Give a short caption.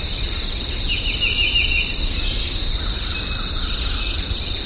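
Insects in a steady high-pitched chorus.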